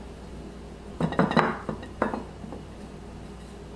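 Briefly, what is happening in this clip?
A hand pressing and patting breadcrumbs onto a chicken cutlet in a plate, heard as three short bursts of crunching and plate clinks.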